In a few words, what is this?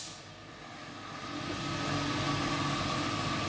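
compressed air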